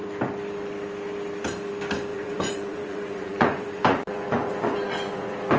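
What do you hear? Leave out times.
A metal rice strainer-ladle repeatedly knocking against the rims of large steel cooking pots while parboiled rice is scooped and layered for biryani.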